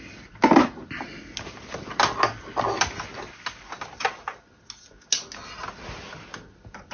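Plastic clicks and knocks of a USB cable being plugged into a Vorwerk Thermomix and handled: one sharp click about a second in, then a scatter of lighter, irregular clicks and another sharp click a little past halfway.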